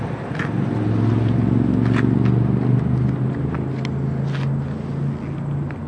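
2014 Yamaha YZF-R6's inline-four engine idling steadily through its GYTR carbon slip-on exhaust, with a few light ticks.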